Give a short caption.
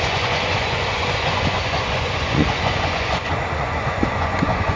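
Passenger train of ICF coaches rolling past at speed: a steady rumble of steel wheels on rail with clickety-clack over the rail joints.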